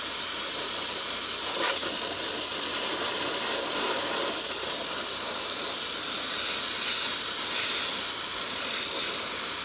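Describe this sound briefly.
Wet sandblasting: a pressure washer wand with a sand-pickup blasting nozzle shooting a jet of water and sand against a pickup's steel frame, a steady hiss.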